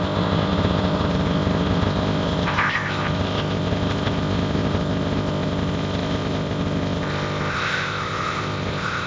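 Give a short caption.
Small gasoline engine running steadily, its note shifting abruptly a few times.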